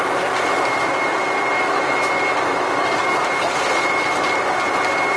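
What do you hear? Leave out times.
Bus engine and drivetrain running at steady cruising speed, heard from the rear of the bus near the engine, with road noise and a steady high whine.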